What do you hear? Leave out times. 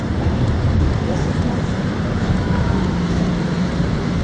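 Steady rushing air noise on the microphone of a Slingshot ride's onboard camera as the capsule swings, with a low rumble underneath.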